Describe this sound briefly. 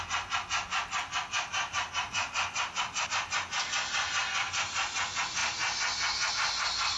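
Märklin H0 BR 94 (Prussian T 16.1) model locomotive's sound decoder playing steam-engine running sound as the model runs: even, rhythmic chuffing with hiss.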